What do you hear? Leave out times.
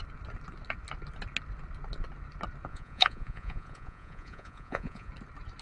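Raindrops tapping on the camera and the scooter's windscreen while riding in rain.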